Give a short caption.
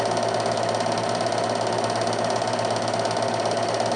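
Film projector running steadily: the rapid mechanical clatter of its film-advance mechanism over a steady hum.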